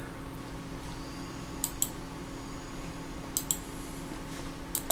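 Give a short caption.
Computer mouse button clicking, faint.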